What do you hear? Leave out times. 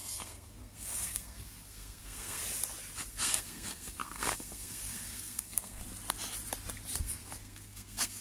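Bedding rustling and scratching close to the microphone as dogs shift about on the bed, with many scattered sharp clicks over a steady low hum.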